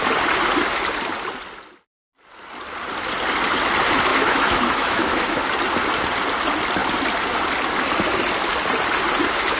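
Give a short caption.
Water running and splashing steadily, as from a small rock waterfall in a garden.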